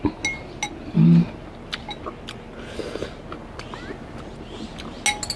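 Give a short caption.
Close-up eating sounds: sipping and chewing, with light clicks of chopsticks and a metal spoon on a ceramic soup bowl.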